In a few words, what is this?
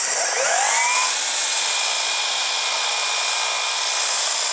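miter saw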